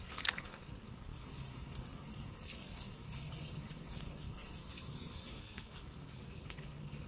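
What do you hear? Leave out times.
Spinning rod and reel being cast and fished.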